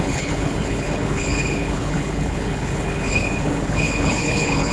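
Woodworking machines running on a furniture factory floor: a steady loud noise with short high-pitched whines that come and go about once a second.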